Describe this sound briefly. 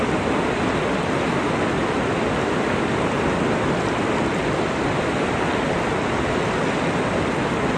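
Mountain river flowing: a steady, even rush of water with no breaks or changes.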